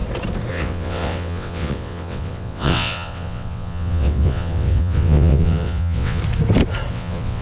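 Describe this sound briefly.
Mountain bike ridden along a dirt trail, heard from a camera on the rider: a steady low rumble with many rattles and clicks from the bike over the ground.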